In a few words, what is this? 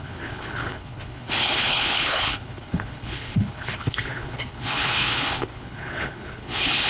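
blowing through straw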